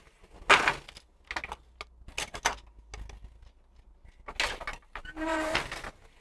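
Wooden hand floor loom at work: a series of sharp wooden knocks and clacks, irregularly spaced about a second apart, as the beater and shuttle are worked.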